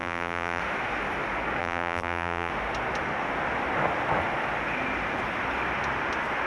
Berlaymont. Rue de la Loi, Bruxelles, Belgium - Berlaymont Ambience
Background sounds of traffic reflected in the Berlaymont building. Binaural recording